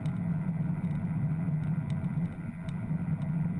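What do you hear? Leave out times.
Steady wind and road rumble on a bicycle-mounted camera while riding in traffic.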